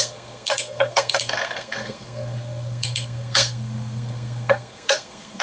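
Irregular sharp clicks of a computer mouse and keyboard as menu options are picked, about a dozen in all, over a low steady hum that stops about four and a half seconds in.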